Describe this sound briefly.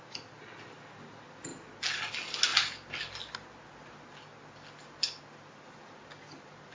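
Thin cardboard jigsaw puzzle pieces being sorted and turned over by hand on a cloth: faint soft clicks and rustles.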